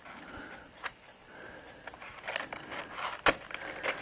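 Pink foam-board retaining-wall panels being pressed and slid into place by hand: soft rubbing and scraping of foam, with a few sharp clicks, the loudest about three and a half seconds in.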